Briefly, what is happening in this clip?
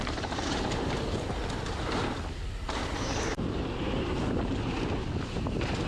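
Wind buffeting the camera's microphone over the rumble of a Mondraker Foxy R mountain bike's tyres on a packed-dirt jump trail, with several sharp knocks from the bike as it lands and rattles over the ground.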